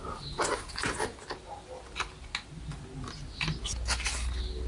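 Thin laser-cut plywood model parts clicking and tapping as they are handled and pressed together by hand. Two sharper clicks come about half a second apart near the start, then scattered lighter ticks, with a low rumble near the end.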